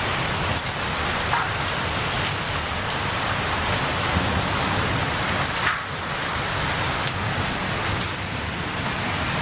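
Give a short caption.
Hail and heavy rain beating on roofs: a dense, steady hiss packed with many small sharp ticks.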